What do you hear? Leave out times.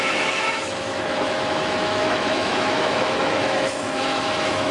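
Overhead sawmill's circle saws running with a steady whine.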